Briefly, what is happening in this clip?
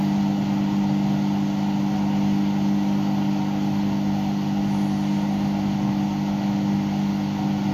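Hoover H-Wash 300 Plus inverter washing machine running with a steady motor hum.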